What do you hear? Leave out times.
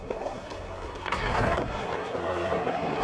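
Skateboard wheels rolling on a smooth concrete floor.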